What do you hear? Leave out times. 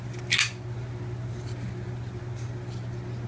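Matt Diskin Fire folding knife being worked, its blade opening and closing with sharp metallic snaps.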